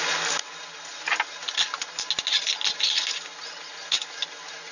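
Light clicks and taps of a clear plastic ruler, a protractor and a marker being handled against a plastic enclosure lid on a wooden desk. The taps come in a scattered cluster from just over a second to about three seconds in, with one sharper tick about four seconds in. A hiss cuts off about half a second in.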